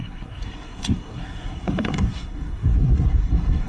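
Wind rumbling on the microphone in irregular gusts, with a few sharp clicks and knocks about one second and two seconds in.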